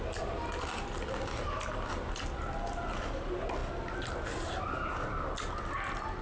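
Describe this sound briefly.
Chewing, with scattered small clicks as rice and food are picked up by hand from a plate.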